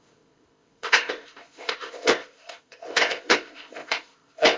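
Airsoft replica guns and gear being handled: the rifle is swapped for a revolving-cylinder grenade launcher replica, giving a quick run of hard plastic and metal clicks, knocks and rattles. The sharpest knock comes near the end.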